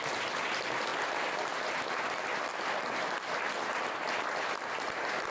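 Conference audience applauding a speaker at the end of a talk: many people clapping at a steady level.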